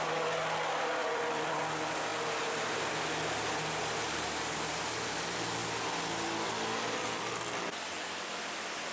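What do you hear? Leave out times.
Heavy diesel trucks passing on a rain-wet road.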